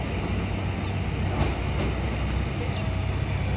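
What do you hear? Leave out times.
Train running at a station platform.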